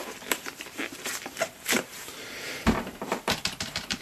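Scattered light clicks and taps of gloved fingers on a Compaq PC keyboard's keys, with one heavier knock nearly three seconds in.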